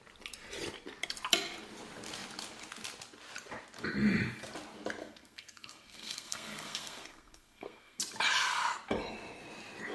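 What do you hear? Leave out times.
Eating sounds at a table: metal forks clicking and scraping against plates and bowls, with close-up chewing.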